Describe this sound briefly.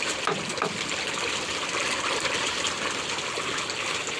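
Water splashing and churning as a packed shoal of pond fish thrashes at the surface for feed.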